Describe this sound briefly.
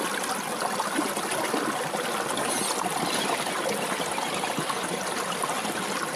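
A shallow, rocky creek babbling and trickling steadily over stones.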